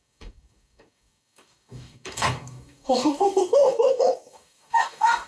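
A microwave oven door clacks open about halfway through, and a woman laughs in a quick string of loud pulses, then gives two short higher bursts of laughter near the end.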